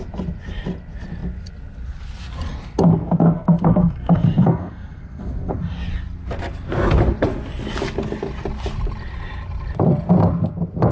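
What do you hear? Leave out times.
Hand-work knocks and clicks on a hollow plastic rain barrel as PVC fittings and a wrench are worked at its bulkhead fitting. The knocks come in three bunches, with quieter handling noise between them.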